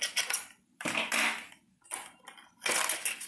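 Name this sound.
packaging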